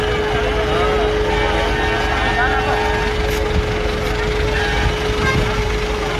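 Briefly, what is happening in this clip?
A heavy vehicle engine running steadily, a low rumble with a constant even hum over it, under the chatter of a crowd of onlookers.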